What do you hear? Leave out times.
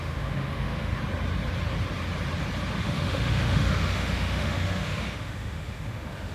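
A vehicle passing by.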